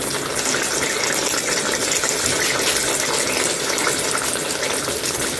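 Meat and potato curry simmering in a steel pot: a faint, steady bubbling.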